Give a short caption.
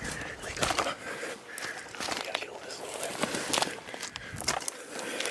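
Camouflage clothing brushing and dry grass stalks crackling and rustling as hunters crawl through a field, a dense run of short scratchy clicks.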